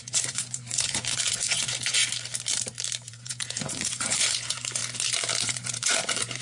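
Panini Score football card pack's foil wrapper crinkled and torn open by hand, a continuous run of crackles and rips, the loudest near the end.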